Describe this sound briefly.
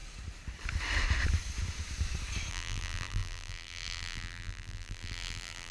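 Wind buffeting an action camera's microphone while skiing downhill, with the hiss and scrape of skis on packed snow swelling at each turn.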